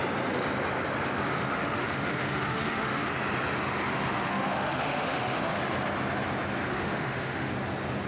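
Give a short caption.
Road traffic noise.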